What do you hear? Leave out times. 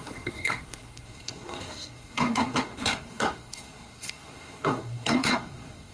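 Vintage Singer 66K sewing machine stitching through denim.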